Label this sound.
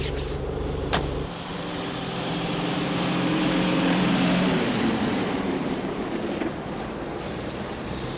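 car engine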